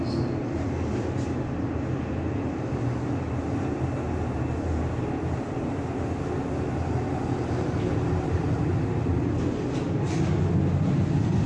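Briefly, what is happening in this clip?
XiZi OTIS passenger elevator car in motion.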